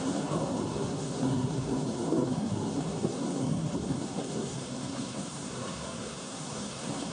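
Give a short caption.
Heavy thunderstorm downpour: a steady hiss of heavy rain on paving and streaming water.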